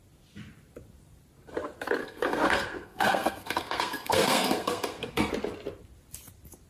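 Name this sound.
slime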